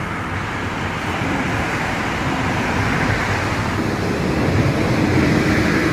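Steady rushing hiss of wet-street outdoor noise, slowly growing louder over the last few seconds.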